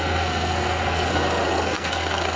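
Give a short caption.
Fire engine's engine running steadily at constant speed while its pump feeds a hose, a strong low hum with a steady higher drone over an even hiss.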